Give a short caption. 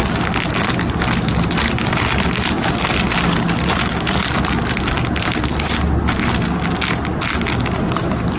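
Clear plastic sleeve crinkling and rustling as hands slide small paintings and cards into it and fold it over, with many small irregular crackles.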